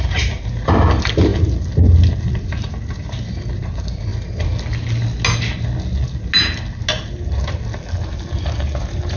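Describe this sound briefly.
Metal ladle scooping soup from a pot into a clay bowl: scattered clinks and knocks of the ladle against pot and bowl.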